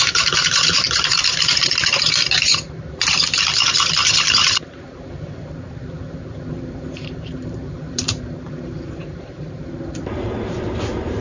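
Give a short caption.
Kitchen handling sounds: scraping and rubbing against a bowl and utensils.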